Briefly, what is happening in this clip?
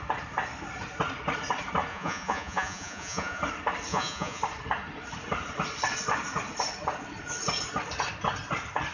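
Passenger coaches of the Millat Express passing close by at speed, their wheels clattering over the rail joints in a fast, continuous clickety-clack over a steady rushing noise.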